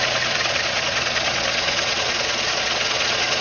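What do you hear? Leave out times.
Toyota 2NZ-FE 1.3 L VVT-i four-cylinder petrol engine idling warm, a steady hum heard close up in the engine bay.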